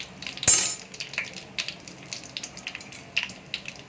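Whole spices, bay leaf and cinnamon among them, crackling in hot ghee in an aluminium kadai: scattered small pops, with one louder crack just under a second in.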